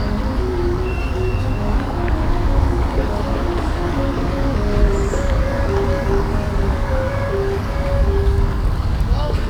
Voorhout, Centrum, Nederland - The Hague Sculpture 2012
The Hague Sculpture 2012 Lange Voorhout. Part of the 'Rainbow Nation' exhibition.
Some technical glitch forced me to do an unfortunate edit somewhere in the middle. But I like the atmosphere so much that I submit it anyway.
The Hague Center, The Netherlands, 22 July 2012